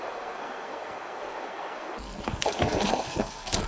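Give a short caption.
A soft, steady rush of flowing river water.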